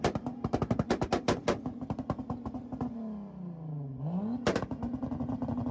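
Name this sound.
car engine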